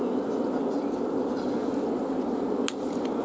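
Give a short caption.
Steady outdoor background noise, strongest in the low-middle range.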